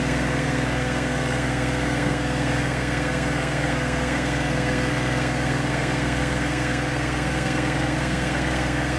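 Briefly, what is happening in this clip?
An engine idling steadily at an unchanging pitch.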